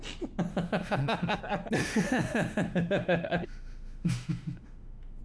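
Two men laughing hard in quick, repeated bursts that die away after about three and a half seconds, followed by one more short laugh.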